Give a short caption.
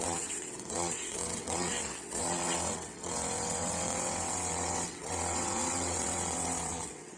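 Petrol grass trimmer running, its small two-stroke engine revving up and down as it cuts grass, dropping back briefly several times.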